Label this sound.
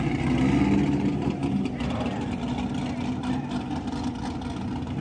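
car engine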